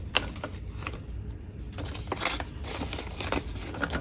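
Paper banknotes and a clear plastic cash envelope being handled: faint rustling and crinkling with a scattering of small clicks.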